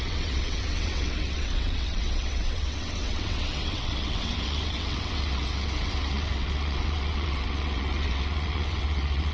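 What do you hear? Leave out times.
Diesel engines of heavy trucks, Hino trucks among them, pulling up a steep grade.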